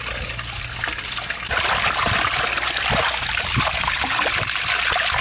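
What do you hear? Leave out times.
Water pouring from a plastic pipe tap into a stainless steel basin in a steady stream.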